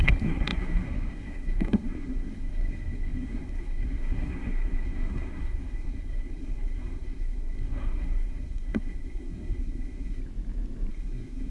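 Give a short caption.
Muffled low rumble of shallow-water surge recorded underwater through a GoPro's waterproof housing.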